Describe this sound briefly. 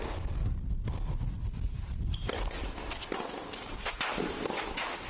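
Tennis being played on a clay court: repeated sharp racket hits on the ball during rallies, over a steady low rumble.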